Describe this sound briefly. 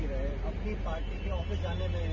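A man talking inside a bus over the steady low rumble of the bus's engine.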